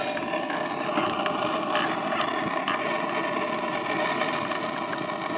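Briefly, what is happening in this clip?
Handheld gas torch burning steadily, its flame aimed at charcoal briquettes in a ceramic kamado grill to light them.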